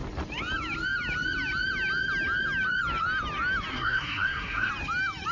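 Police car siren sounding a fast yelp, about four rising-and-falling whoops a second over a slower wailing tone, with steady wind and road noise underneath.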